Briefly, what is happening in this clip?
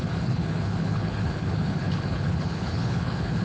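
Truck engine idling with the heater running, heard from inside the cab: a steady low hum over a soft even rush.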